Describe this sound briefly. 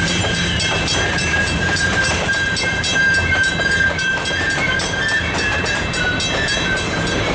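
Western Cullen Hayes mechanical crossing bell ringing steadily with fast, even strokes at the flashing crossing signal, over a freight train of gondolas and tank cars rolling past with its wheels clacking over the rail joints.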